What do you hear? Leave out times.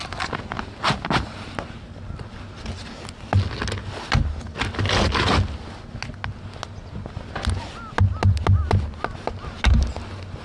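Batoning with a bushcraft knife: a wooden stick strikes the knife's spine to split a stick of wet kindling against a rock. The knocks are sharp and irregular.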